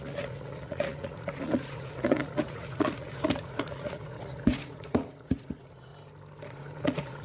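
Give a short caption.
Biryani rice tipped from a plastic container into a pot of sauce.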